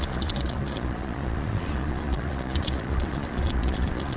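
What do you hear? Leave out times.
Fountain pen nib scratching on paper in quick, short strokes as letters are written.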